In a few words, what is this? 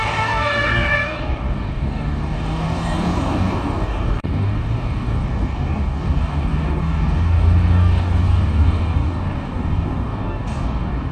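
fire engine siren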